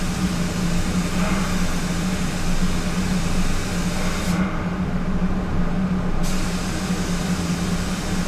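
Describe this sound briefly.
Steady drone of a paint spray booth's airflow with a low hum, under the continuous hiss of a spray gun laying down base coat.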